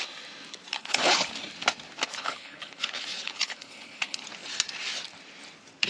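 A fork and utensils scraping and clicking in a foil-lined aluminium pan as grilled jalapeños are served out, with the foil crinkling. The crinkling is densest about half a second in.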